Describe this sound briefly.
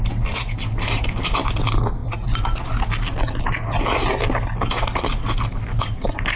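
Close-miked eating sounds of soy-braised forest frog: biting, chewing, sucking and wet smacking at the mouth, with many small irregular clicks, over a steady low hum.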